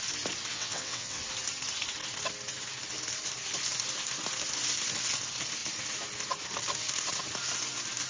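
Sliced red onions and garlic sizzling in hot oil in a stainless steel wok, stirred with a spatula that scrapes and clicks against the pan now and then.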